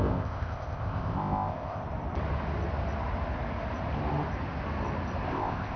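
Steady low rumble of distant road traffic, with a few faint, indistinct sounds above it.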